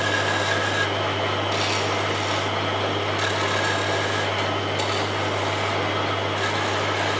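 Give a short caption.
Wood lathe running with a steady low hum while a turning chisel scrapes and cuts the spinning wooden spindle.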